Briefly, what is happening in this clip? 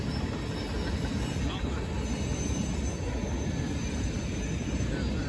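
Freight cars (tank cars and covered hoppers) rolling past close by: a steady rumble of steel wheels on rail.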